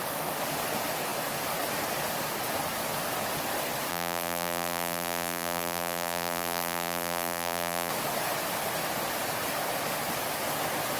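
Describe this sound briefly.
Forest stream running, a steady rush of water.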